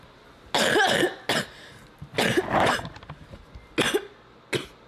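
A person coughing: several loud, harsh coughs in short fits, with a single shorter cough near the end.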